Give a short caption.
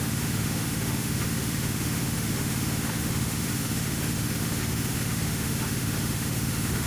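A steady low engine hum, like a motor running at idle, even and unchanging.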